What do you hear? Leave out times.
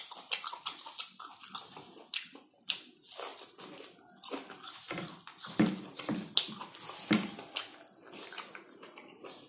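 Close-miked wet chewing and lip-smacking of pork eaten by hand, an irregular run of clicks and smacks.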